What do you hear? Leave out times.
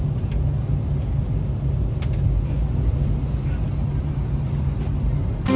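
Steady low hum and air rush of an Airbus A320neo's cabin ventilation while parked before pushback, engines not yet running.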